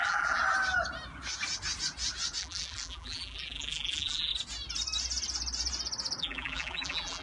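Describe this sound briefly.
Small aviary birds chirping and singing together.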